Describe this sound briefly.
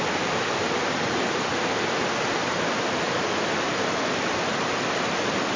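White water cascading down a rocky creek bed just above a waterfall: a steady, loud, even rush.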